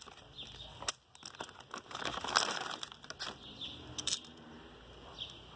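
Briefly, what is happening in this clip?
Thin clear plastic bag crinkling and tearing as it is opened by hand.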